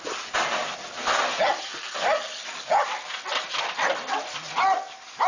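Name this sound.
dog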